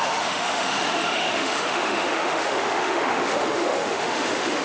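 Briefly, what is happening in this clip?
Diesel-hauled passenger train passing at speed, its locomotive working at full throttle, with the carriage wheels clattering over the rail joints.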